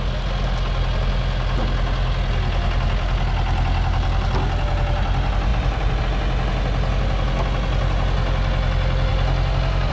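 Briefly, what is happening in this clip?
Diesel engine of a Thaco truck overloaded with acacia logs, running steadily at low revs as the truck crawls over a rough dirt track.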